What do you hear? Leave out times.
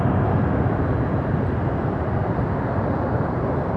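Twin jet engines of a Boeing 767-300 airliner at take-off power, a steady rumbling noise with no clear tone that fades evenly as the plane climbs away.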